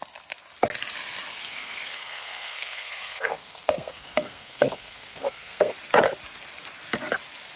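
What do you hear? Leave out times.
Eggs frying in a non-stick wok, sizzling while a wooden spatula stirs them, with many sharp scrapes and taps of the spatula on the pan.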